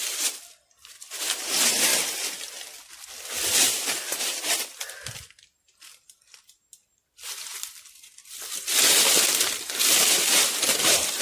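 Rustling and crackling of dry leaves and cocoa-tree foliage in several bursts, about one and three seconds in and again through most of the second half, with a short low thud around the middle.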